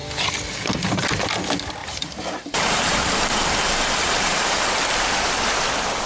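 A few sharp clicks and knocks of the metal latch and chain on a wooden dog box being shut, then a sudden switch to the steady rush of running water.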